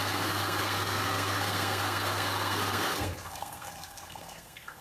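Bush WMNB712EW washing machine filling with water for a rinse: water rushes in through the inlet valve with a steady low hum, then cuts off sharply about three seconds in. Water keeps trickling and settling, fading away.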